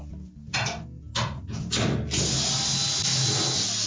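Cordless drill-driver backing out a hex-head screw from a front-load washer's lower access panel: a few short spurts of the motor, then a steady run from about two seconds in.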